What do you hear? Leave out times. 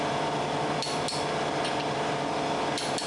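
Torque wrench ratcheting and clicking at irregular intervals as the main bearing cap bolts on a freshly installed crankshaft are torqued down, over a steady hum.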